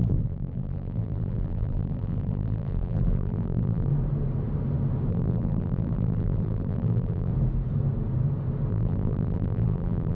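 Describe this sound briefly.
Car cruising at highway speed: a steady low rumble of engine and road noise.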